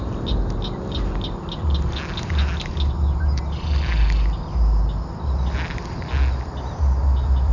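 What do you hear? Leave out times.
Wind rumbling on the microphone in irregular gusts.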